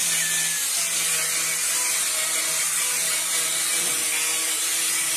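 Small corded handheld electric power tool running steadily against a boat hull, a motor hum with a hiss, working the hull surface during repair. Its pitch dips slightly near the end.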